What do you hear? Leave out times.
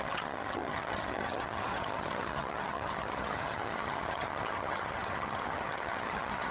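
Labrador puppy gnawing a raw chicken leg.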